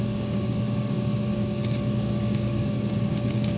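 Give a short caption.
Steady cabin hum of an airliner taxiing after landing: the engines running at low taxi power.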